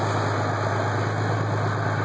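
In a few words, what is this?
fire truck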